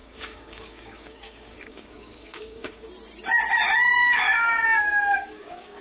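A rooster crowing once, starting about three seconds in and lasting about two seconds, falling in pitch at the end. A single sharp click comes just before it, over a steady high hiss.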